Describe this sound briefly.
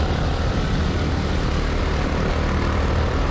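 Motorcycle engines running at road speed, mixed with wind and road rumble on an action camera's microphone.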